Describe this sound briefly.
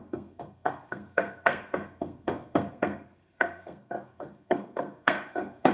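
Wooden pestle pounding sesame seeds in a clay mortar. A few scattered knocks come first.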